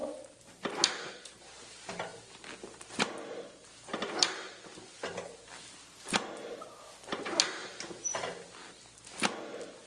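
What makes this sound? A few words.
treatment table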